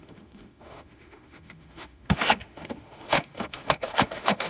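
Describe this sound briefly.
Plastic toy garbage truck worked by hand: rapid clicking, clattering and rattling of its plastic hopper parts and the small toy trash inside.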